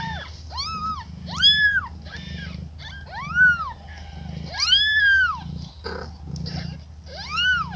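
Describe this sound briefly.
Newborn kittens mewing: a string of short, high-pitched mews, each rising and falling, over a low pulsing purr from the mother cat. A few sharp clicks stand out along the way.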